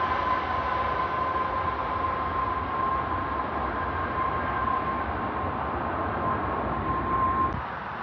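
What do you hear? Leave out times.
Boeing 737 airliner jet engines. The noise builds as the plane comes close, with whining tones that slide down in pitch as it passes.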